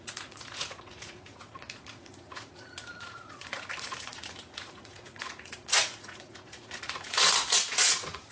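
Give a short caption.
Plastic bacon packaging crinkling and crackling as it is handled and opened, in several short sharp crackles with quieter rustling between.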